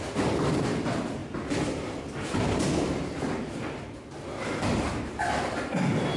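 Boxing gloves landing on gloves and headgear during sparring: a series of dull, irregularly spaced thuds, the loudest about two and a half seconds in.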